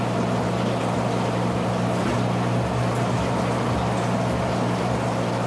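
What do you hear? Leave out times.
Aquarium pump running with a steady low hum, over the even rush of water bubbling through the tank.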